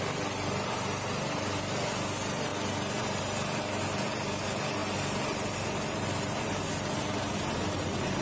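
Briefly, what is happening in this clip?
Small single-cylinder petrol engine running steadily at working speed, driving the cutter of a grass chopper as stalks of elephant grass are fed in and chopped.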